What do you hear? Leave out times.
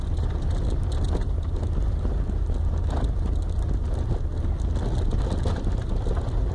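Car engine and tyre noise heard from inside the cabin while driving on a snow-covered road: a steady low rumble.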